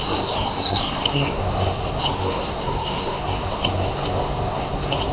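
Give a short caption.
Small finches chirping, with many short high calls scattered over a steady low background noise.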